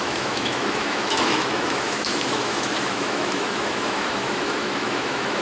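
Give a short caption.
Kothimbir vadi pieces frying in hot oil in a kadhai: a steady sizzling, crackling hiss.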